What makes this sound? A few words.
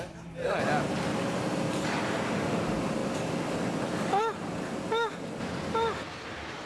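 voice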